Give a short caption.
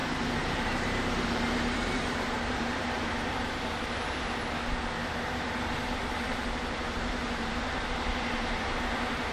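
A Class 150 Sprinter diesel multiple unit running slowly into a station. Its diesel engines give a steady rumble with one held low note.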